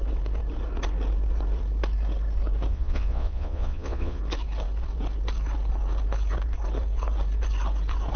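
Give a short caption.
A mouthful of matcha-dusted ice being chewed close to a clip-on microphone, with many small crisp crunches and crackles, over a steady low hum.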